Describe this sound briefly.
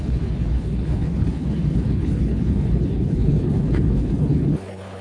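Steady low rumble of a moving vehicle.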